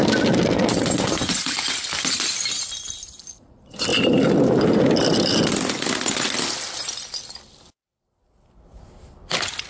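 Glass bottles dropped from height shattering on paving tiles, with liquid splashing from burst balloons. There are two long crashes of breaking glass and splashing, then a short sharp crash near the end.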